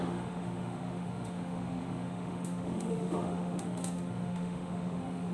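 Steady appliance hum of shop cooling machinery, with a few faint light clicks.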